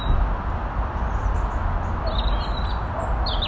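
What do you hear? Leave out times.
Robin calling.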